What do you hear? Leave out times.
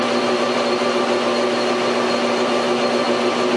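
Metal lathe running under power with a steady whine, taking a 0.015-inch pass on a copper rod to point its tip.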